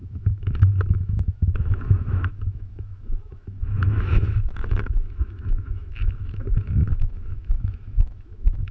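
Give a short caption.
Low rumble and buffeting on an action camera's microphone, with frequent knocks and rubs from the camera being handled and fitted.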